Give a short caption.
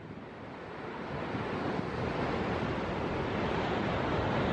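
Heavy surf crashing and churning against limestone sea cliffs, a steady loud roar of breaking waves with wind buffeting the microphone.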